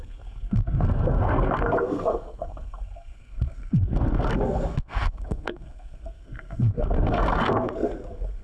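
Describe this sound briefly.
Scuba regulator underwater during an ice dive.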